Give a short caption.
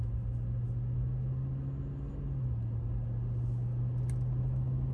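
Car engine and road noise heard from inside the cabin while driving.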